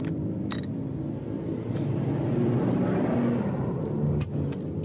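Hand hammer striking sheet metal on a steel anvil block: a blow about a second in, a pause, then a few quick blows again near the end.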